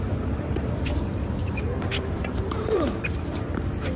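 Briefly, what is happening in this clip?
Tennis rally on a hard court.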